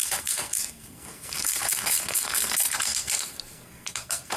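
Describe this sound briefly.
Screwdriver ratchet clicking as screws are worked out of a vacuum cleaner motor.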